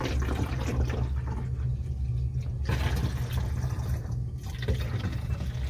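Water pouring from a plastic water bottle through a funnel into a plastic bottle, the flow breaking briefly twice, about halfway and again near four seconds in, over a steady low hum.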